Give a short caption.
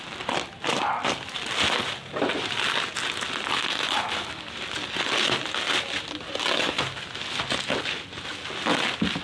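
Bubble wrap and plastic packing tape crinkling and crackling as a parcel is pulled open by hand, in irregular bursts.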